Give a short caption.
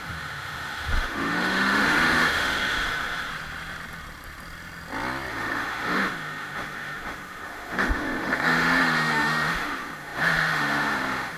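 Off-road vehicle's engine revving up and easing off again and again as it climbs and drops in pitch, with clatter and a few sharp knocks as it jolts over the bumpy track.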